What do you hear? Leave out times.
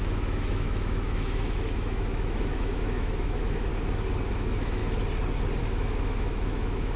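1996 Honda Civic's engine idling steadily, heard from inside the cabin.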